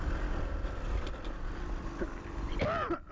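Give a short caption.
Motorcycle riding along a road: a steady low engine rumble with wind noise on the microphone.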